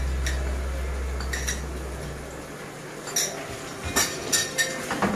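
A spoon clinking against a small glass bowl and a spatula knocking on the karahi, as scattered light clinks that come thicker in the second half. A low hum runs underneath and stops about halfway through.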